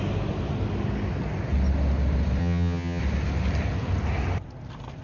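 A motor vehicle engine running steadily close by, a low hum under a broad rush of noise. About four seconds in it drops away abruptly, leaving quieter outdoor noise with a few faint clicks.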